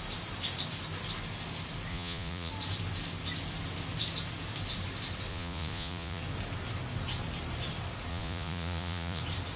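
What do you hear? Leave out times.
Beef pot roast browning in a pan, sizzling faintly and steadily with a fine crackle, with a few light clicks here and there.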